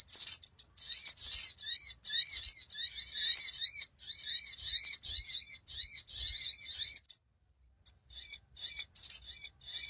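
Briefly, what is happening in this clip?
Sunbird (sogok ontong) calling: rapid high chattering twitters in long runs.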